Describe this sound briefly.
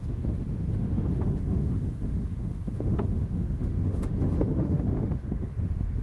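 Wind buffeting the microphone in gusts.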